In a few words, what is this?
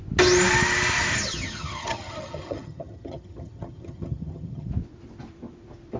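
miter saw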